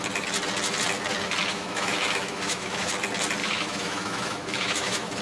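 Many camera shutters clicking in rapid, irregular bursts while a document is being signed, over a faint steady room hum.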